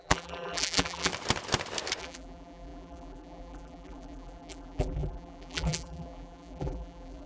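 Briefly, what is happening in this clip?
Rapid gunfire in several bursts, each a fast string of shots.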